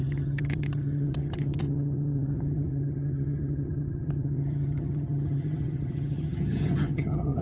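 BMW 218d's 2.0-litre four-cylinder diesel engine idling steadily, heard from inside the cabin, with a few light clicks about half a second in.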